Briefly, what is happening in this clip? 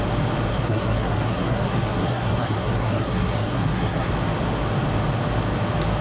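HVAC air handler's blower running steadily, drawing air through a freshly installed clean pleated filter: an even rush of air with a faint steady hum.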